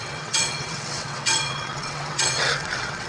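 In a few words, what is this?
level crossing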